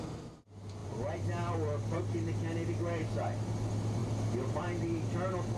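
Tour vehicle's engine running with a steady low hum under a man's narrating voice; the sound drops out for a moment about half a second in, and the hum is stronger after it.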